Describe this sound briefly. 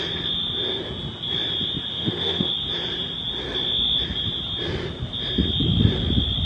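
Distant Wheelock fire alarm horns sounding in repeating pulses over a steady high tone, signalling a building evacuation. Low rumbling noise sits underneath.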